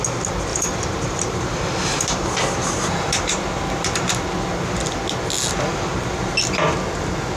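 Scattered light metallic clicks and ticks, with one sharper click near the end, as a new spark plug and its socket are handled and fitted into the cylinder head of a Honda-clone generator engine.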